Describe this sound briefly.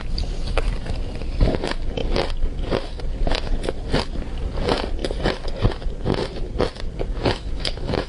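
Close-up chewing of shaved ice dusted with matcha and milk powder: a steady stream of sharp, crackling crunches in quick, irregular succession.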